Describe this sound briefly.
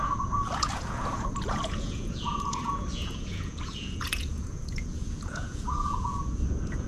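Paddle water dripping and trickling with small splashes on a still stream, while a bird calls.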